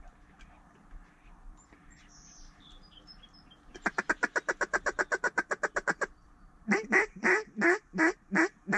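Mallard-type duck quacking: a fast run of short quacks, about ten a second, for a couple of seconds, then after a short pause about seven louder, longer quacks. Faint small-bird chirps come shortly before.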